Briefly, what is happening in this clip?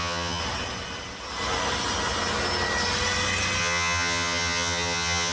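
Blade 200 SRX electric RC helicopter in flight: the whine of its motor and the hum of its spinning rotor blades.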